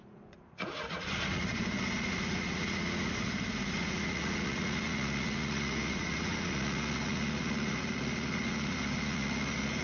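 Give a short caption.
A 1985 Pontiac Fiero's 2.5-litre Iron Duke four-cylinder runs on fuel poured by hand into its throttle body, because the fuel injection isn't delivering.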